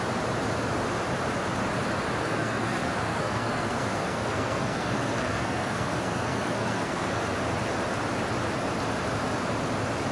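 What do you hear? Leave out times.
Heavy rain pouring down steadily in a dense, even hiss.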